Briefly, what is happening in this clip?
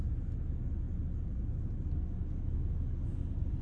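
Low, steady rumble of a BMW running at idle and creeping forward, heard from inside its cabin, with a few faint clicks.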